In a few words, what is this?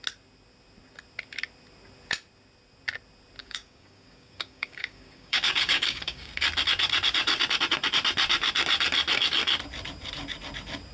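file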